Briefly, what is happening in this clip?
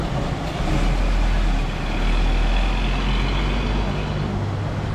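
Street traffic: vehicle engines running steadily.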